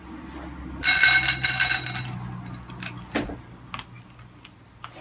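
Eating a mouthful of Warheads sour hard candy: a loud crackling rustle lasting about a second, starting about half a second in, then a few scattered small clicks.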